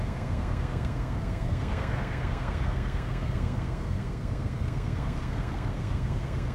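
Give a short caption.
Calm sea lapping gently at a pebble shore, with a few soft splashes, over a steady low rumble.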